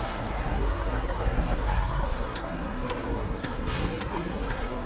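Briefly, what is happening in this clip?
Road traffic noise over a steady low rumble.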